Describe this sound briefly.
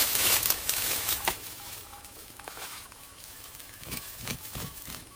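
Dry bamboo leaves rustling and crackling as they are swept aside by hand on bare soil, with scraping in the dirt.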